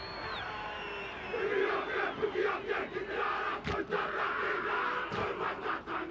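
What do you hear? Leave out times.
Māori All Blacks rugby team performing a haka.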